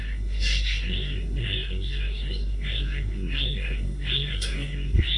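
A bird chirping over and over, about two or three short chirps a second, over a faint steady hum, with one soft knock near the end.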